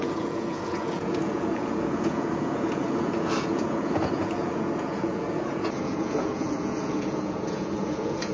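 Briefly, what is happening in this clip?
Eggs sizzling on a large flat iron griddle, with scattered sharp clicks as more eggs are cracked open over it.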